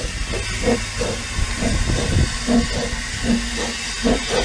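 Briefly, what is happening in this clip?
Steam hissing steadily from a narrow-gauge double Fairlie steam locomotive, Earl of Merioneth, standing at the platform, with irregular low knocks and rumbles beneath the hiss.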